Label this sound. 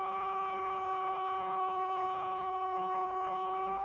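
commentator voice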